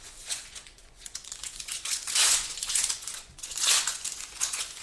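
Foil trading-card pack wrapper crinkling as it is handled and torn open, with two louder rips about two and a half and four seconds in.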